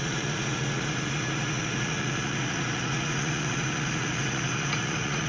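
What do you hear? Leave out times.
Mobile crane's diesel engine running steadily at a low idle.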